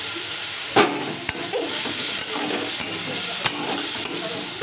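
Chopped tomatoes and spiced onion masala sizzling in hot mustard oil in a kadai, stirred with a spatula that knocks against the pan. There is one loud clank about a second in and a few lighter taps later.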